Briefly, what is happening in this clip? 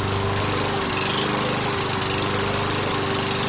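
A Toro Recycler lawn mower's Kohler engine running at idle with an uneven, fluctuating idle, its note swelling and easing in a slow repeating surge. The owner takes this for a carburetion problem.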